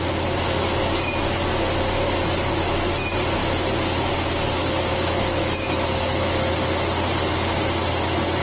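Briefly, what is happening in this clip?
Steady machine hum of a triple-wavelength diode laser hair-removal unit's cooling system.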